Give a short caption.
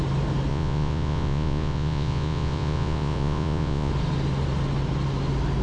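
Helicopter in flight: a loud, steady drone of engine and rotor with a strong low hum, unchanging throughout.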